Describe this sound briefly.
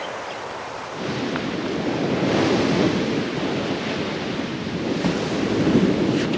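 Sea waves washing in, with wind on the microphone; the wash swells and eases a couple of times.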